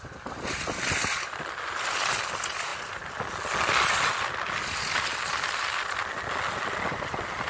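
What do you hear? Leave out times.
Skis hissing and scraping over packed glacier snow during a descent, with wind rushing over the microphone.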